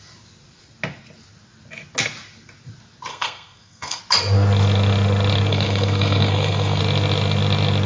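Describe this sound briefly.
A few sharp clicks and knocks as the homemade cartridge case trimmer is handled.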